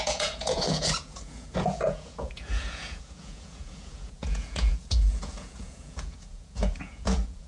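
Seasoning shaken from a jar onto raw pork neck, then hands patting and rubbing the rub into the meat on a cutting board: scattered taps and rustles, with soft thumps about four and a half seconds in.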